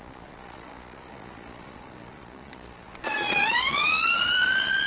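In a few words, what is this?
siren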